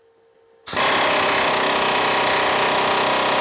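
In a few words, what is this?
impact wrench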